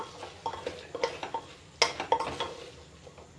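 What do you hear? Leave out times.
Wooden spatula stirring vegetable masala in a pressure cooker, an irregular run of knocks and scrapes against the pot.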